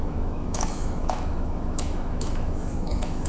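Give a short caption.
Scattered clicks of computer keyboard keys and mouse buttons.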